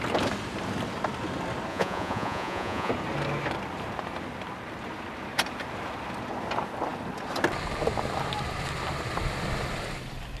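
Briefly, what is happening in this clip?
Cabin noise of a Chevrolet pickup driving on a rough dirt road: a steady rumble of engine and tyres with scattered knocks and rattles.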